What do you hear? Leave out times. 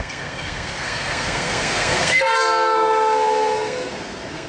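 Pacific National X37, an EMD 16-645E Roots-blown diesel locomotive running light engine, approaching and passing.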